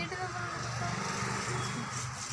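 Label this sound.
hum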